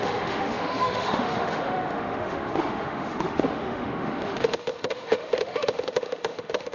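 Tennis ball being struck by rackets and bouncing on an indoor hard court, sharp knocks over a steady background din. A little past halfway the din cuts off suddenly, leaving quick irregular taps and knocks several times a second.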